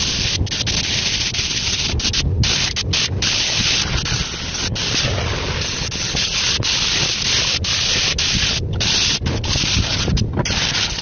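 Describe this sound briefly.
Compressed-air paint spray gun hissing steadily as it sprays paint, broken by many brief gaps.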